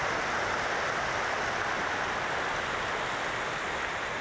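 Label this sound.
running water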